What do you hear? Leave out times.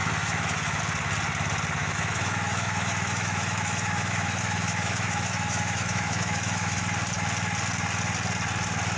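Small petrol engine of a mini tiller (cultivator) running steadily under load as its tines churn grassy soil.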